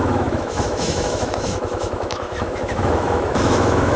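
Motorcycle engine running as the bike rides along a stony dirt road, pulling harder and getting louder about three seconds in.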